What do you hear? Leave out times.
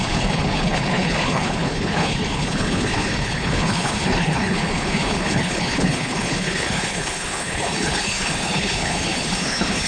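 Empty CSX open-top coal cars rolling steadily past, their wheels rumbling and clattering on the rails, with high wheel squeal coming and going.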